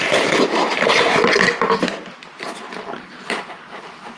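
Unboxing handling noise: a small plastic USB fan rustling and scraping against its cardboard box as it is lifted out, with small knocks, then quieter, with one sharp click about three and a half seconds in.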